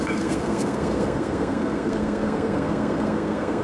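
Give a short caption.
Gloved hands tossing julienned radish strips with sugar in a glass bowl.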